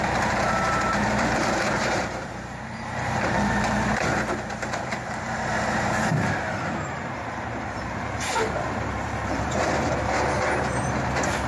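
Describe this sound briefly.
Automated side-loader garbage truck at work, its diesel engine revving up and down as the hydraulic arm lifts and dumps curbside bins, with several knocks and bangs.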